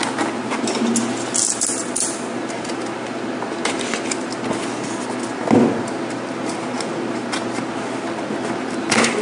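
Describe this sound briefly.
Cardboard shipping box being handled and opened by hand: irregular scrapes, rubs and taps of cardboard flaps, with several longer scraping or tearing sounds, over a steady faint hum.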